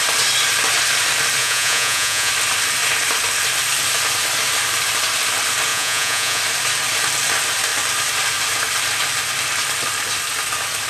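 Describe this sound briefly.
Whole threadfin fish pan-frying in hot oil in a wok: a steady sizzle.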